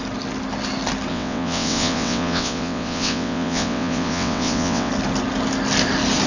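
Plastic packaging rustling and crinkling in bursts as a phone charger is unwrapped by hand, over a faint steady hum.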